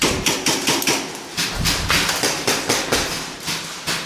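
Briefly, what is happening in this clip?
Irregular sharp clicks and knocks, coming in quick runs at times, with a few low thuds, from players moving and shooting in an airsoft game.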